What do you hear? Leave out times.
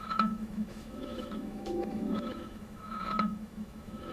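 Reverse-reverbed kalimba sample paired with a grainy texture that is almost like sand being dropped onto the kalimba.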